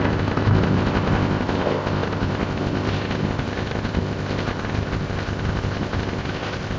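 Steady low rumbling background noise, with one brief louder knock near the end.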